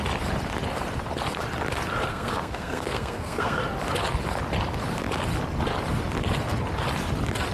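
Footsteps of a person walking at a steady pace along a woodland trail, about two steps a second.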